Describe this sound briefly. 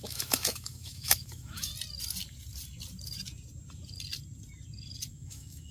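Cat mewing faintly now and then over a steady low rumble.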